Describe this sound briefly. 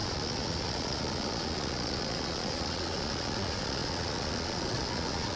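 Steady, loud drone of a small aircraft's engine and airflow in flight, heard inside the cockpit, with a constant high hiss over a low hum.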